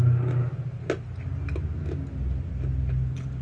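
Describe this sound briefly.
Hard chunks of Argo laundry starch being bitten and chewed close to the mic: irregular sharp crunches and crackles over a steady low hum.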